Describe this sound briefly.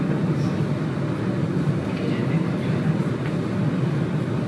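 A steady low rumbling noise, with faint voices murmuring.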